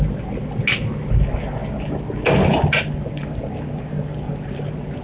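Metal ladle scraping and knocking against a wok as fried rice is stir-fried, with two loud clanks about two and two and a half seconds in. A steady low hum runs underneath.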